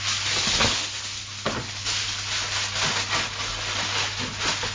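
Aluminium kitchen foil being drawn off its roll and crinkled as it is pressed into a metal baking tray, a continuous crackling rustle.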